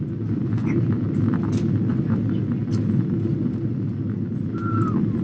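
Steady low rumble of a jet airliner's cabin on approach, engine and airflow noise heard from a window seat over the wing.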